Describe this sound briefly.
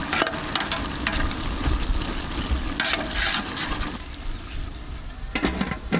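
A metal spatula stirring chunks of duck curry in a large metal pot, scraping and clicking against the pot while the wet, hot curry sizzles and sloshes.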